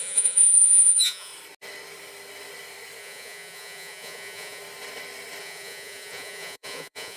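Proxxon FF 230 mini mill drilling stainless steel with a twist drill: a loud, high-pitched whine that stops about a second in. The mill's spindle then runs on steadily and more quietly.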